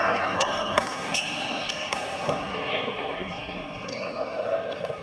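Badminton rally: several sharp racket strikes on the shuttlecock, with shoes squeaking on the court floor and voices in the background.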